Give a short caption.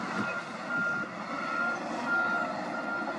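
Diesel engines of a Shantui crawler bulldozer and an SDLG wheel loader running steadily under load as they push rock and dirt.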